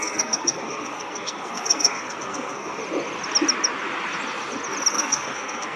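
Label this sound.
insect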